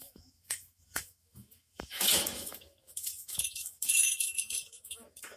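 Two sharp clicks, then a loud scraping rattle and a run of bright metallic jingling as dogs move about the kennel: the small bell and tag on a dog's collar jingling.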